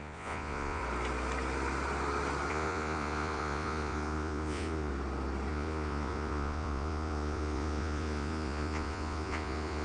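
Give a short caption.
Diesel engine and hydraulics of a tracked Hyundai excavator with a felling head, running steadily under load while it cuts and lays down a large tree.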